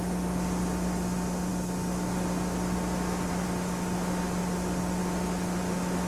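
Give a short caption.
Steady electrical hum with a constant hiss under it, unchanging throughout, with no other sound.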